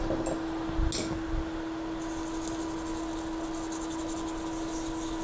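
Fine, rapid scratching for about four seconds, starting about two seconds in, as the wet, freshly soldered iPhone logic board is worked over with cleaning liquid, after two small clicks; a steady hum runs underneath.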